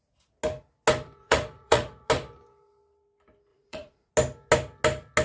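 Hammer blows on a slim steel tool set against the metal motor housing of a motorcycle ABS modulator clamped in a bench vise. There are two runs of about five sharp strikes, roughly two to three a second, with a pause in between. Each strike leaves a short metallic ring.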